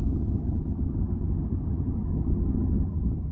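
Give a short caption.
Car driving, heard from inside the cabin: a steady low rumble of engine and tyre noise with a faint constant hum.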